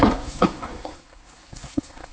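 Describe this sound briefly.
Plastic squeegee worked over wet tint film on the inside of a car's rear window: quick rubbing, scraping strokes against the glass, in bursts separated by short pauses.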